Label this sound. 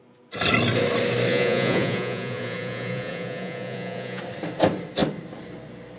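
vacuum pump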